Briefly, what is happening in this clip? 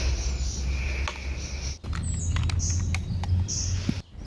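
Outdoor ambience in short cut segments: a steady low rumble, with scattered bird chirps and light clicks and scratches from handling the wooden easel and a pencil on sketchbook paper.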